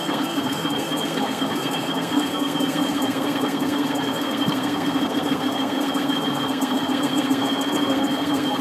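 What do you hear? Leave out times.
MendelMax 3D printer running a print: its stepper motors whine in two steady pitches, one low and one high, with brief pauses now and then as the head changes moves.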